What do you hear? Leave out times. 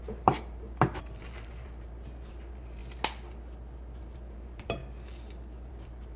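A knife slicing Cheongyang green chili peppers into rings on a cutting board.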